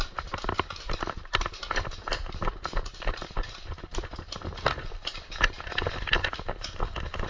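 Running footsteps over grass and brush, a quick irregular tread of thuds and knocks, with the player's gear and camera jostling.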